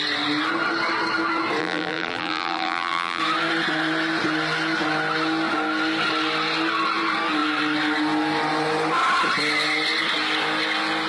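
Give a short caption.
BMW drifting with its tyres squealing loudly over a steady engine note.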